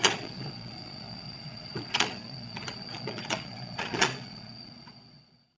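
Sany SY55C mini excavator running steadily, with a steady high whine and four sharp knocks from the machine at work. The sound fades out to silence about five and a half seconds in.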